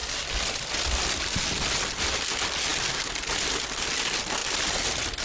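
Plastic carrier bag rustling and crinkling as it is carried and handled, a continuous dense crackle.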